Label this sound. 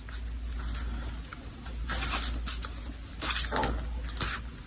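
ink pad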